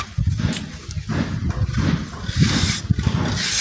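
Steel trowel scraping and tapping on fresh cement mortar while the edge of a concrete cap is being shaped, an irregular run of short scrapes and knocks.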